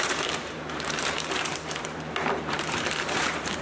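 Clear plastic bag crinkling and rustling in bursts as it is torn open and the heavy part inside is pulled out.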